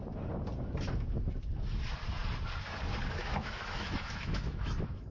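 Wind buffeting the microphone on an open boat at sea: a steady rushing noise that grows louder and hissier through the middle, with a few light clicks.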